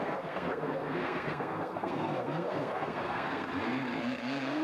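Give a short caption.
Ford Escort Cosworth Group A rally cars' turbocharged 2.0-litre four-cylinder engines revving hard, the revs climbing and dropping sharply again and again through gear changes and lifts as the cars pass one after another.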